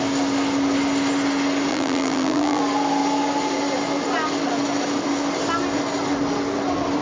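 A loud, steady mechanical whirr with a constant hum, like a motor or fan running close by. Faint voices come through it now and then.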